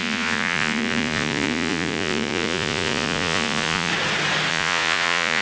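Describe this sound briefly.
Street traffic: a car driving past.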